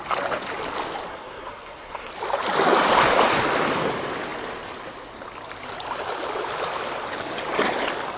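Small waves washing against the shoreline, a steady wash of water that swells up twice, about three seconds in and again near the end.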